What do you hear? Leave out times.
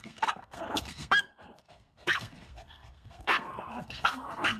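Pomeranians barking and growling.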